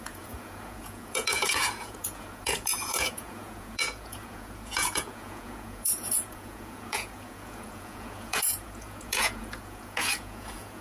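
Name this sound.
cutlery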